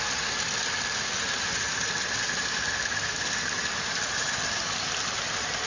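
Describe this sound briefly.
Several vintage Märklin H0 model trains running on metal M-track.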